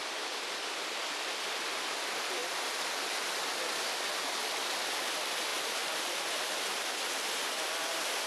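A rocky stream rushing steadily over boulders and shallow cascades: a continuous, even rush of water.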